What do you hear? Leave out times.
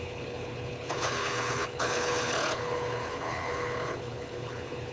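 Floppy disk drive of a Packard Bell 386 PC seeking during boot.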